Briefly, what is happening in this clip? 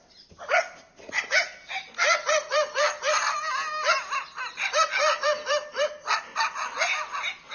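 A dog's barking played back through a mobile phone's speaker.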